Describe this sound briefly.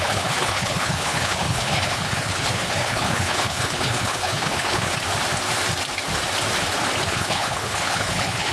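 Watermill.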